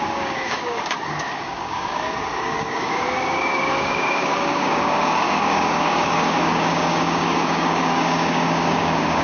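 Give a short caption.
John Deere tractor engine running steadily under load while pulling a power harrow and pneumatic seed drill through ploughed soil, its note dipping and rising again several times.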